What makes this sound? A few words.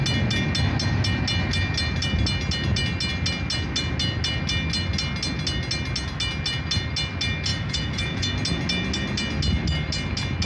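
crossing bell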